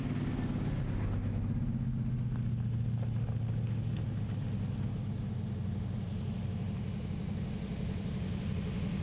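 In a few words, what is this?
jeep engine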